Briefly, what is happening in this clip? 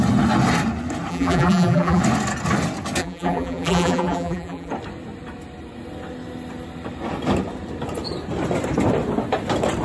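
Caterpillar excavator demolishing a building: metal siding, roof panels and debris crashing, scraping and clattering in its bucket and thumb over the excavator's running diesel engine.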